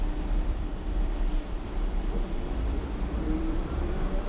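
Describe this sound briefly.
Cabin sound of a 2015 Gillig Advantage transit bus underway: a steady low road rumble with drivetrain whines that rise and fall in pitch as the bus speeds up and slows.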